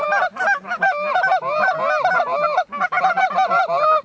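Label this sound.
goose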